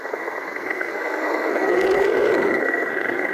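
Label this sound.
paramotor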